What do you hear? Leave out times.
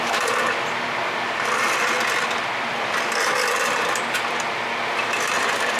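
A wooden board carrying a wet-painted canvas scraping and sliding on a tabletop as it is turned by hand, in about four short scrapes.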